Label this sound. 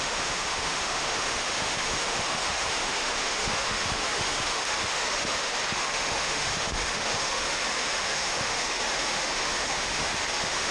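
stream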